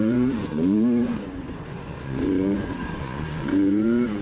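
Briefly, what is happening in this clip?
Dirt bike engine revving up and falling back again and again as it is ridden hard over rough ground, with occasional rattles and knocks.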